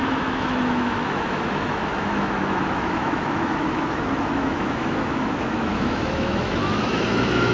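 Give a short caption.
Steady road traffic noise on a city street.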